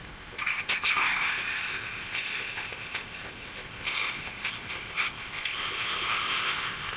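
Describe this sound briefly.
Food from a can sizzling as it hits a hot stainless pan on a portable gas stove.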